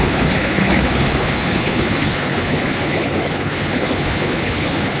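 Rain coming down in gusty wind, a steady hiss. Wind buffets the microphone with a low rumble that is strongest in the first half and eases about halfway through.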